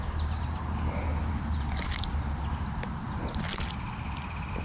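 Steady high-pitched drone of insects, with a low rumble beneath and a few faint clicks.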